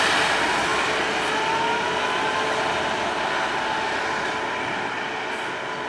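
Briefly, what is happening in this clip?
A double-decker bus driving away along a concrete guided busway.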